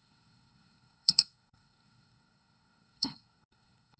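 Two computer mouse clicks against near silence: a quick double click about a second in, and a single click near the end.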